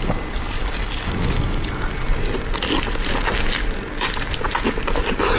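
Disposable plastic gloves crinkling and prawn shells cracking as large chili-sauced prawns are pulled apart by hand and bitten. It comes as a run of irregular crisp clicks and crackles, densest near the end.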